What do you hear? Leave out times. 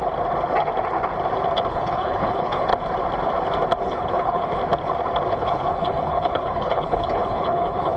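Polly V miniature live-steam locomotive running steadily along its track, heard close up from the driving position: an even, unbroken mechanical running noise.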